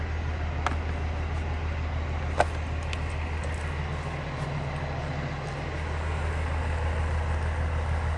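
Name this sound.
engine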